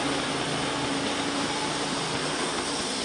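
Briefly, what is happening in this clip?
Wood-Mizer LT35 portable sawmill running, its band blade sawing through a log, in several edited stretches.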